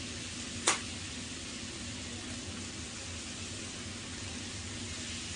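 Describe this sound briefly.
Sliced baby bella mushrooms sizzling steadily in hot olive oil in a nonstick skillet.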